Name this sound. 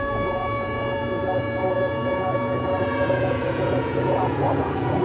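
siren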